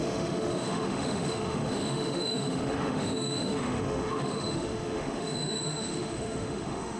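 E4 series MAX double-decker Shinkansen rolling along the platform: a steady rumble of wheels on rail with thin, high squeals coming and going over it, gradually fading.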